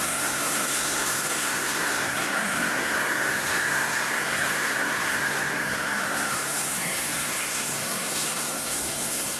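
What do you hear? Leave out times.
Ceiling-mounted rain shower pouring water in a tiled shower room: a steady rushing hiss.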